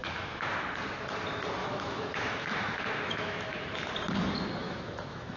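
Table tennis rally: the celluloid ball clicks back and forth off the bats and table at about three hits a second, with one heavier thump about four seconds in.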